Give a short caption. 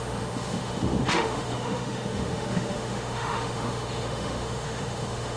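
Hitachi hydraulic excavator's diesel engine running steadily, with repeated sharp knocks and clanks as the machine works the soil.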